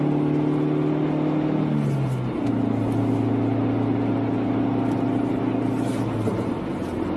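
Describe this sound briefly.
Car engine heard from inside the cabin, its pitch climbing steadily as the car accelerates.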